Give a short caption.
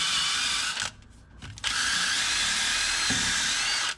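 Hand-held drill spinning a wire wheel against the open face of a rear differential housing.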